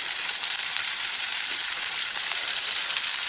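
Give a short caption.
Food frying in a small steel pan set on campfire embers: a steady sizzle with small crackles.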